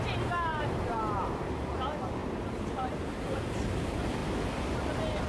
大鳥村, Dawu Township - At the seaside
Sound of the waves, At the seaside
Zoom H2n MS +XY
Taitung County, Taiwan, September 2014